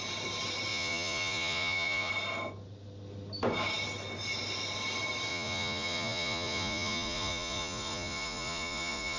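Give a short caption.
Lathe facing a brake disc: the cutting tool squeals steadily against the spinning rotor in a loud, high-pitched ringing screech.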